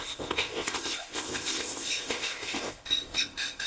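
Close-miked eating: noodles slurped and chewed off a plate, with chopsticks clicking against the dishes. The clicking gets quicker near the end.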